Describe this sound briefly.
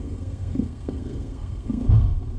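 A cat purring close to the microphone, a steady low rumble that swells and eases in a slow rhythm with each breath.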